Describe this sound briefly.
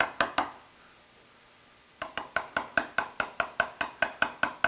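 A hammer tapping a hand chisel that is cutting a V-groove into very hard slate.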